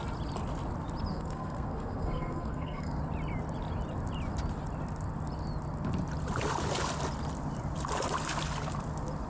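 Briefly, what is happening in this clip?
A hooked fish splashing at the water's surface beside the boat in three short bursts.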